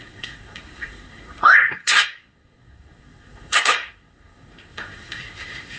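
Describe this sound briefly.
A bull terrier puppy wrestling a wicker basket about on a tile floor: scattered light knocks, scrapes and rustles of wicker against tile.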